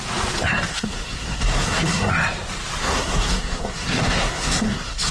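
A caver's short, strained groans and breaths while squeezing through a tight rock crawl, with the rustle and scrape of clothing and gear against the rock.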